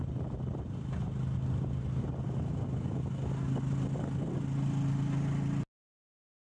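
Motor vehicle engine running at a steady drone, heard from inside the passenger compartment, growing a little louder about halfway through. The sound cuts off abruptly near the end.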